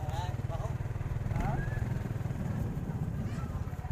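Motorcycle engine running steadily under the rider, heard from the saddle, with a few brief snatches of people's voices passing by.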